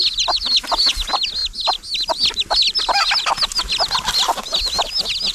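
Newly hatched chicks peeping shrilly and continuously, several peeps a second, while the mother bantam hen gives low, broken clucks as she guards them.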